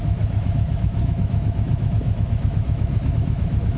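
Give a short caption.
Motorcycle engine running steadily with a low, even pulsing and a faint steady whine above it.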